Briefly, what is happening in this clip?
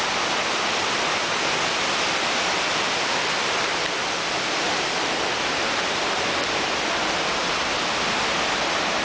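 Pailón del Diablo waterfall pouring close by: a loud, steady rush of falling water.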